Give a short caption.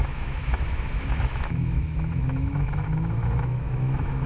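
Sea-Doo RXT-X 300 RS jet ski's supercharged three-cylinder Rotax engine running at speed on the water, with water rushing past and wind on the microphone.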